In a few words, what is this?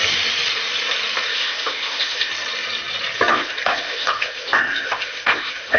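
frying food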